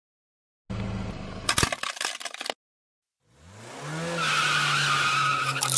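A short burst of crunching with sharp cracks. Then, after a pause, a car engine revs up and holds a steady note while the tyres squeal.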